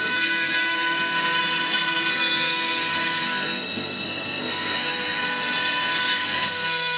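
CNC router's high-speed spindle, a Chinese spindle run by a VFD at about 20,000 rpm, whining steadily as its bit carves a pine door panel. The cutting noise mixes with the whine, and the sound changes abruptly about seven seconds in.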